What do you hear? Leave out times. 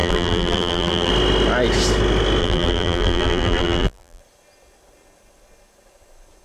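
An engine running steadily with a steady high whine and a low hum, starting abruptly out of dead silence.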